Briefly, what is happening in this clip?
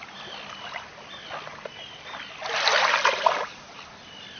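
Small lake waves lapping and splashing against shoreline rocks.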